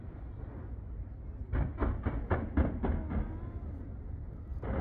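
Fireworks exploding: a quick run of about seven sharp bangs, roughly four a second, starting about one and a half seconds in. A louder noisy burst comes near the end, over a steady low rumble.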